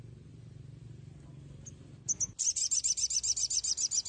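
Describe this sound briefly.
Male sunbird (sogok ontong) singing in rapid high trills.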